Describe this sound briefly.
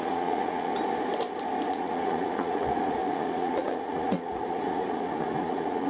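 Electric kettle heating water up to the boil: a steady, loud rushing rumble, with a few light clicks and knocks from the counter on top.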